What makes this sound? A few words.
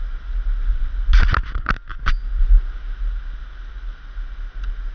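microphone rumble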